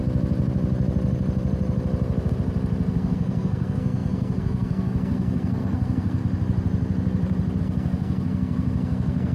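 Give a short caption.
Bell 205A-1 helicopter in flight, its two-bladed main rotor beating in a rapid steady rhythm over the hum of its Lycoming T53 turbine.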